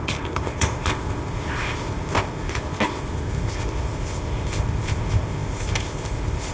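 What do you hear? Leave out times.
A plastic spoon stirring and mashing a soft butter, garlic and sugar mixture in a glass dish. Soft squishing comes with frequent irregular small clicks and taps of the spoon against the glass.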